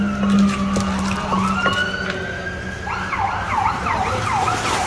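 Emergency-vehicle siren sounding, a slow falling-and-rising wail that switches about three seconds in to a fast yelp. A few short knocks of a wooden pestle in a clay mortar come in the first two seconds.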